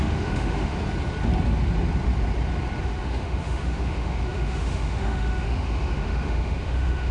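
Diesel engine of a Damri bus on a Mercedes-Benz 1626 chassis, running with a steady low rumble as the bus drives slowly up the ramp into a ferry's vehicle deck. A faint high whine comes and goes over it.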